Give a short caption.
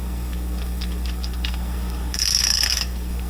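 Nepros ratchet with a 19 mm socket fitted, its pawl clicking faintly as it is turned: a few single ticks.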